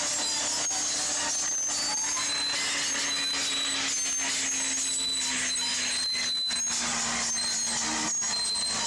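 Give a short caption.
FiatAllis AD20B crawler dozer with an Iveco diesel engine working hard while its rear ripper tears a metre deep through tough, rocky ground. The engine note sinks slowly in pitch under the load. Short, high squeals keep breaking out over the loud, steady clatter and rumble.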